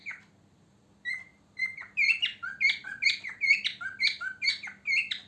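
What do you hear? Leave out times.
Male cockatiel singing.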